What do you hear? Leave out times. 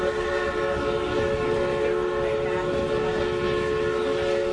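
Steam whistle of the Prairie Dog Central's 4-4-0 locomotive No. 3, sounding one long, steady blast of several pitches together, over the train's running noise.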